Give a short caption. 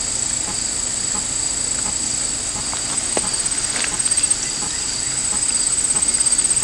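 Steady high chirring of insects in the grass.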